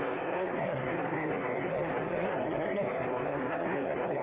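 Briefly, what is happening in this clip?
Steam locomotive running with a steady rushing rumble.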